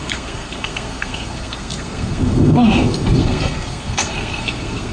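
Distant thunder rumbling low from a storm outside, swelling about two seconds in and fading over the next second or two, over faint small clicks of eating.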